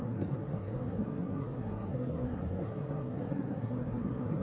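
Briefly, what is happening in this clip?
Steady road noise of a car being driven: engine and tyre rumble.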